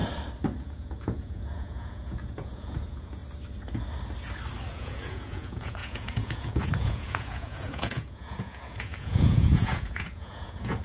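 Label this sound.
label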